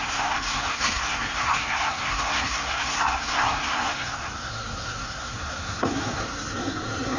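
Wooden spoon stirring bubbling jaggery syrup in a non-stick pan: wet sloshing and popping with irregular spoon scrapes, busier in the first half. A single sharp knock of the spoon comes about five and a half seconds in.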